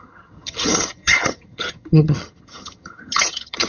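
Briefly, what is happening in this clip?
Close-miked mouth sounds of someone eating wide Chinese glass noodles from a spicy braised seafood dish.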